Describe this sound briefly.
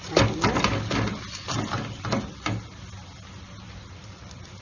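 A spatula clattering and scraping against a metal pan as a feteer pastry is flipped.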